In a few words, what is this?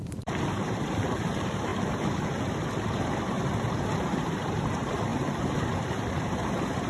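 river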